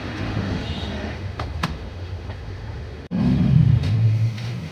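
Background street traffic: a couple of short vehicle horn toots and two sharp clicks, then, after a cut about three seconds in, a louder low engine rumble.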